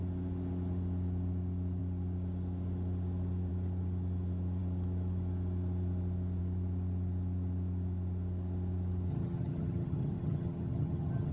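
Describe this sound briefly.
Steady drone of a Bombardier Dash 8-Q400's turboprop engines and propellers heard inside the cabin after takeoff: a loud, deep, even hum with evenly spaced overtones above it, unchanging throughout.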